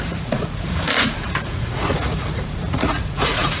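A cardboard box and its paper packaging being handled and shifted, with one short, sharp rustle about a second in and softer rustles after.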